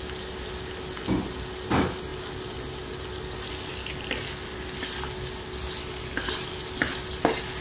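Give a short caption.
Spiced onion masala sizzling in oil in a wok as potato pieces and bitter gourd strips are added, with a steady hum underneath.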